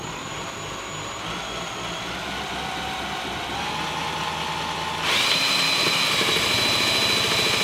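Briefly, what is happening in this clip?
Electric drill spinning a DIY ceiling-fan-motor alternator, with a loud, steady, high motor whine.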